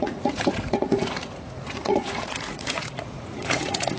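Diced potato chunks tumbling from a stainless steel bowl into a large cauldron of boiling soup. Quick runs of splashes and knocks with short metallic clinks come in the first second, again about two seconds in, and near the end.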